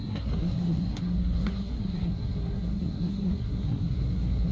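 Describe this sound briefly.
Steady machine hum: a low drone with a constant high whine above it, broken only by a few faint clicks.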